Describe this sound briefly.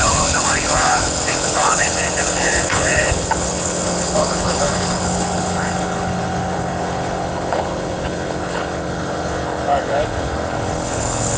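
Air pump of a trailer-mounted pneumatic mast running with a steady low hum as the telescoping mast extends.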